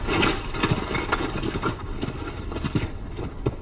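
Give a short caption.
Bharal (Himalayan blue sheep) hooves clattering and scraping on rocky cliff ledges as the animals scramble about, in many short knocks.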